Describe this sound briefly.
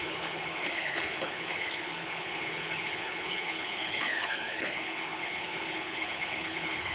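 Electric stand fan's motor running on test after repair of its dead motor: a steady high whine whose pitch sags and recovers several times, with a few sharp clicks.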